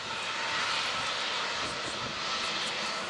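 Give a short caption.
Airbus A330-243's two Rolls-Royce Trent 700 turbofans at taxi power: a steady jet whine over a continuous rushing noise as the airliner taxis past.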